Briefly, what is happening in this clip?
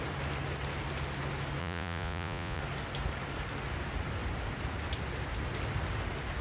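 Steady rain falling on wet pavement, with scattered close drops ticking.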